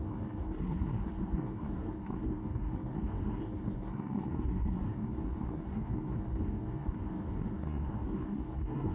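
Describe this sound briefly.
Airliner jet engines running at steady taxi power, heard inside the cabin over the wing: an even, loud rumble with a faint steady whine.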